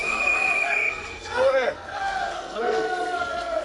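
A referee's whistle blast, one steady high note about a second long, stopping the wrestling bout, followed by shouting voices.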